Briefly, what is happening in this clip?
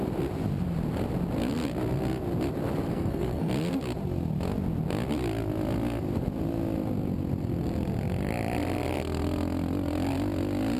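Sport ATV's engine, heard close from the rider's helmet camera, revving up and falling back again and again as it is ridden hard around a dirt motocross track.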